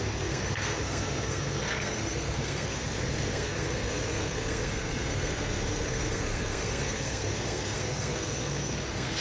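A 55 mm blown film extrusion machine running: a steady drone and rush of air from its motors and air-ring cooling blower. Two short clicks come about a half and two seconds in, and a brief louder burst of hiss comes near the end.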